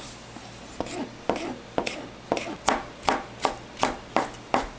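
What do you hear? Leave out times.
Knife chopping on a cutting board: a few scattered knocks.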